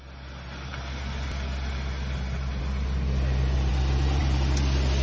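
A steady low rumble with a deep hum fades in over the first two to three seconds and then holds level.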